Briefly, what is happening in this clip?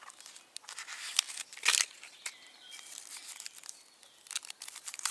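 Dry red onion skin being peeled off by hand: papery crackling and tearing in a few short bouts.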